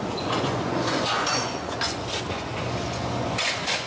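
A few sharp metallic clanks and knocks of tools and parts being handled while car wheels come off on a lift, over a steady background hum.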